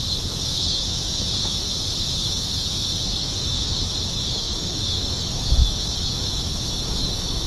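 Insects chirring steadily, a continuous high hum with no break.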